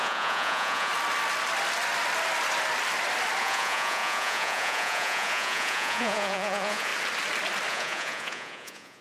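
Large theatre audience laughing and applauding loudly in a long burst that fades away over the last second or two. About six and a half seconds in, a single voice rises above the crowd.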